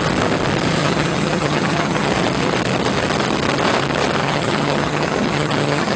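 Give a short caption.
1929 Ford Trimotor's radial engines running loud and steady, heard from inside the cabin as the plane rolls along the ground.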